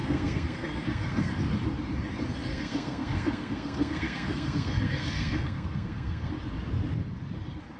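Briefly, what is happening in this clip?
Steam locomotive hauling a train away, its exhaust working hard and fading with distance.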